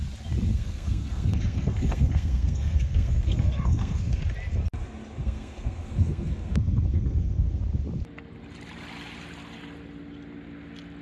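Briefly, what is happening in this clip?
Outdoor ambience.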